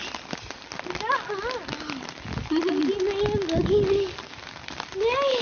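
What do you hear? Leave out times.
Rain falling on pavement, heard as a steady hiss dotted with many small drop ticks. Over it a young girl's high voice sings a wordless, sliding tune in several drawn-out phrases.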